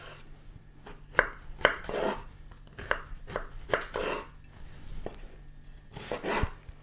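Chef's knife dicing a cucumber on a wooden cutting board: an irregular series of crisp knocks as the blade cuts through and strikes the board, some with a short crunch of the cut flesh.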